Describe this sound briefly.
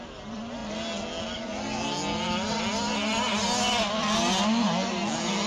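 Several 1/5-scale gas RC trucks' small two-stroke engines revving up and down together as they race, their pitches rising and falling and crossing one another, louder at times as the trucks come nearer.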